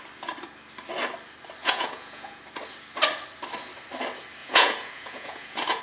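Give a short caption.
Metal clinks, taps and light clatter from handling the parts of a Valor paraffin heater as the burner is lifted and set back over the wick.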